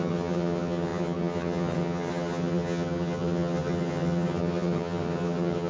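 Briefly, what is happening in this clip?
Centurion Typhoon wakeboard boat's inboard engine running steadily at towing speed, a constant hum over the rush of water churned up in its wake.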